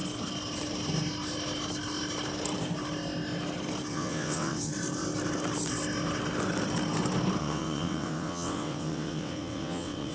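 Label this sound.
RC car motor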